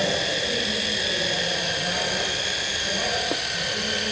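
Corded handheld electric orbital polisher running on a metal wing panel, a steady high-pitched motor whine.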